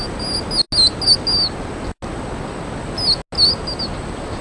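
Hedgehogs squeaking: two runs of quick, high-pitched chirps with a pause between, over a steady hiss.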